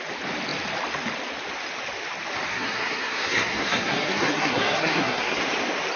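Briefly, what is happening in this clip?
Sea waves washing onto the shore.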